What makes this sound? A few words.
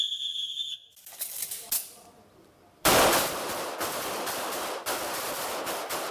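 pistol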